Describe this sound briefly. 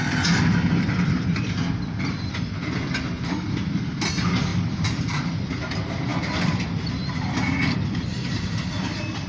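Freight train of covered grain hopper cars rolling slowly by: a steady low rumble with scattered clanks and clicks from the wheels and couplings.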